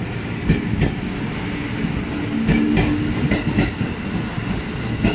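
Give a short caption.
JR 211 series electric multiple unit rolling along the platform with a steady low running hum. Its wheels click over rail joints, often in pairs, several times.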